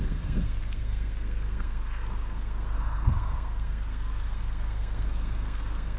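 Wind rumbling on the microphone over a steady hiss, with a couple of soft knocks as a fork turns meat in a frying pan on a portable camp stove.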